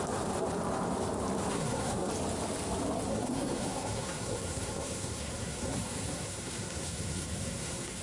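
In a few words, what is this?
bee, thunder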